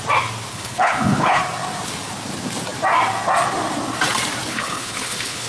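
A dog barking, about five short barks, with a sharp crack about three and a half seconds in.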